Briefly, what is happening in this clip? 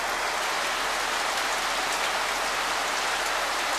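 Steady, heavy rain falling on foliage and wet ground.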